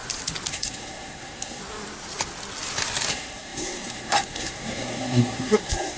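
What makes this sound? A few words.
hand rubbing mud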